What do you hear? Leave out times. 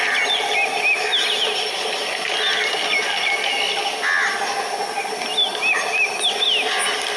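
Songbirds chirping by a railway line, many short falling chirps coming in busy runs. Just before.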